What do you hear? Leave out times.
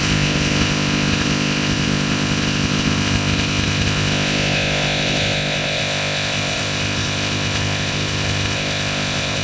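The small engine of a power pest-control sprayer running steadily.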